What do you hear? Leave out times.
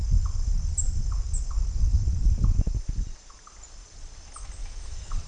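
Steady high chorus of night insects.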